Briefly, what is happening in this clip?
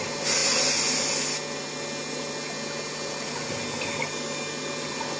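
Scuba diver's regulator underwater.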